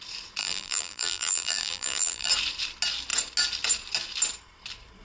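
Metal kitchen utensils clinking, like a spoon knocking against a metal vessel while the coconut masala is prepared. It is a quick run of sharp, ringing clinks, about four a second, that stops near the end.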